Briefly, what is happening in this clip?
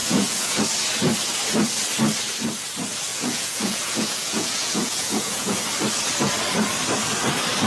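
LMS Stanier 'Black Five' 4-6-0 steam locomotive working past at low speed.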